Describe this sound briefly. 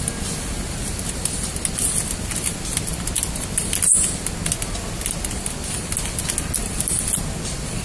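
Scattered light clicks and taps of camp gear being handled.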